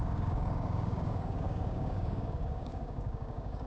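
Motorcycle engine running as the bike is ridden, a steady low rumble that eases off a little for a second or so near the end.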